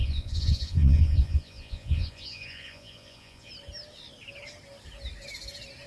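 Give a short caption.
Birds chirping and calling in the bush, many short high chirps overlapping.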